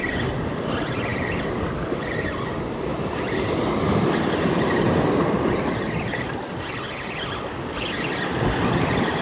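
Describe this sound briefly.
Surf washing and surging against shoreline rocks, with wind rumbling on the microphone.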